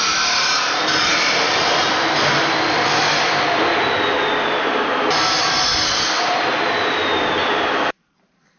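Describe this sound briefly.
Steel tubing scraping and knocking as it is slid along a rack.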